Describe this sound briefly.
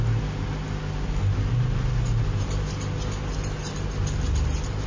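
Curved grooming scissors snipping through a Pomeranian's facial fur.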